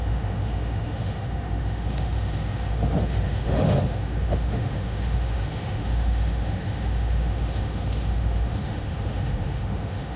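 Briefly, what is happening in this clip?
Steady low rumble.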